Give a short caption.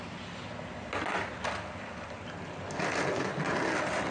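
Skateboard wheels rolling over pavement and concrete, a rough rumble that grows louder as the board comes closer, ending in a few sharp clacks.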